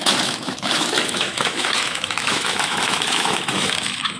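Plastic toy pieces and their packaging being handled: continuous crinkling with many small clicks and taps of hard plastic.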